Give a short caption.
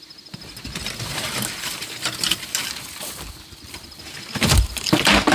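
Hand harvesting in a garden: irregular sharp cracks, snaps and knocks of woody plant stems being broken and chopped, with stretches of rustling in between.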